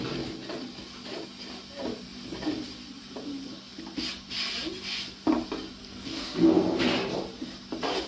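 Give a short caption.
Long, thin wooden rolling pin working flatbread dough on a wooden board: irregular rolling and rubbing with scattered wooden knocks.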